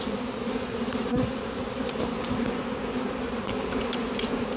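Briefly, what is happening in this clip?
Honeybee swarm buzzing as a steady hum while it is moved into a nucleus hive box, with a few short sharp knocks.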